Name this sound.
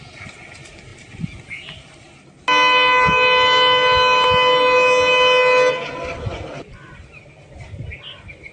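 train horn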